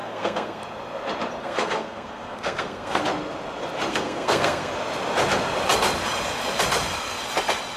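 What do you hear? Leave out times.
Diesel railcar running past, its wheels clattering over rail joints in a long irregular run of sharp clacks over a steady rumble of rail noise.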